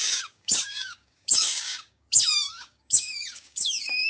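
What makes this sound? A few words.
otter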